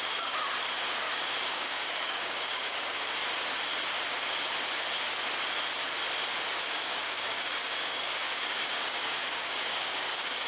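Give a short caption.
Steady outdoor ambience by a forest pool.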